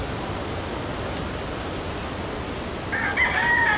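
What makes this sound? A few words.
rooster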